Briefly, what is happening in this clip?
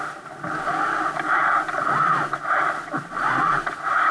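Hull of a 470 racing dinghy driving through choppy water: rushing, splashing water with irregular surges and short slaps and knocks as waves strike the bow. The sound is muffled, heard from a camera fixed on the foredeck.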